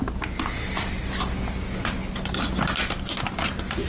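Irregular light clicks and crinkles of a foil tuna pouch being shaken and tapped to empty it into a pot, with a cluster of louder taps about three seconds in.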